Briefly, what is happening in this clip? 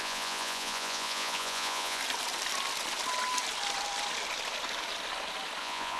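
Steady rushing of a flowing stream, with a few faint short high tones over it.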